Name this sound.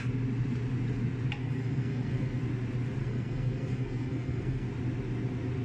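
pan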